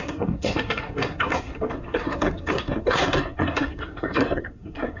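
Irregular light metallic clicks and rattles of a carriage bolt, spacers and nut being fitted by hand through a balance bike's front fork dropout against a plastic rocking base.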